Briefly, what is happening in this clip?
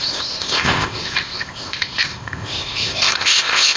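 Hand tools on metal while the hydraulic timing belt tensioner is bolted onto a Toyota 1KZ diesel: scattered metallic clinks.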